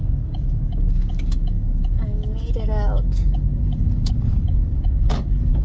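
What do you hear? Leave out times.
A car being driven, heard from inside the cabin: a steady low rumble of road and engine noise.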